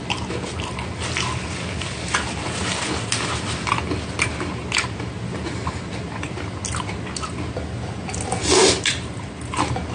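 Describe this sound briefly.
Chewing and biting into a hot dog topped with crunchy shoestring potato sticks: a steady run of small crisp crunches.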